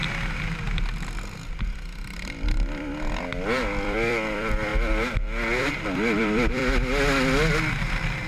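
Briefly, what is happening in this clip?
Enduro dirt bike engine heard from on the bike, the revs rising and falling as the rider works the throttle along the trail.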